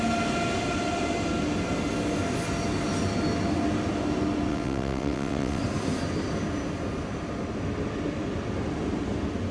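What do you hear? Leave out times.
NS ICE 3M high-speed electric train pulling out, its traction drive whining in several steady tones over the rolling noise of the wheels.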